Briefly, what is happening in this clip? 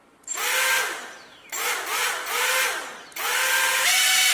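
Electric ducted propellers on an RC car, four counter-rotating props in 3D-printed ducts, spinning up to a steady high whine.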